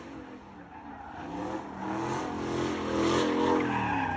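Car engine revving hard with its pitch swinging up and down while the tires screech through a burnout or donuts. It grows louder about two seconds in.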